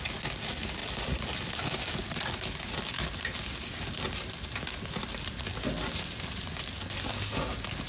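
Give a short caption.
Heart, liver and kidney kebabs on metal skewers sizzling over glowing charcoal, a steady hiss dotted with many small sharp crackles as juices and fat drip onto the coals. Now and then a light metallic clink of the skewers being handled.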